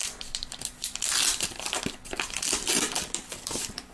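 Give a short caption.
A trading card pack's wrapper being crinkled and torn open by hand.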